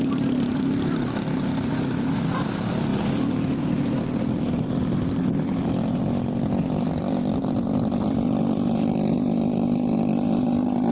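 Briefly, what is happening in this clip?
Motorcycle engine running steadily while riding along a road.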